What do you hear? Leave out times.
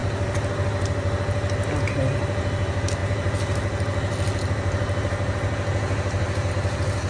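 Steady low machine hum.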